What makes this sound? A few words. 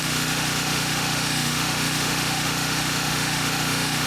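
generator engine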